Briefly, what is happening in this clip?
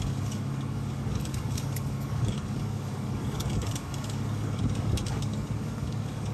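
A boat's engine running steadily with a low, even hum, the boat underway on the open ocean.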